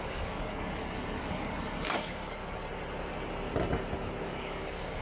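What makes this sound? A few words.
knocks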